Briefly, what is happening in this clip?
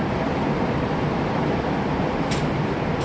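Steady loud rush of indoor shooting-range ventilation, with a few light metallic clicks and clinks from gear being handled on the bench.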